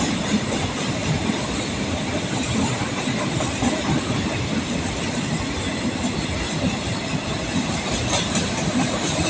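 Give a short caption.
A long KTMB container freight train's loaded flat wagons rolling steadily past: a continuous rail rumble with the wheels clacking over the rail joints.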